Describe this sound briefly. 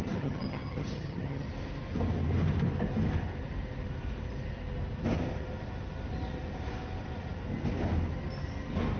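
Automated side-loader garbage truck working at the kerb: its diesel engine and hydraulics run steadily.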